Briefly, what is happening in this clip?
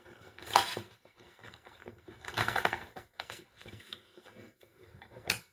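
Hard plastic clicking, knocking and rubbing as the handle piece of a plastic toy popcorn bucket is worked and pried at, which is hard to get off.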